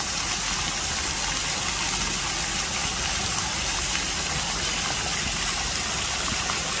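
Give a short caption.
Fountain jets spraying and splashing into a lake: a steady rushing of falling water.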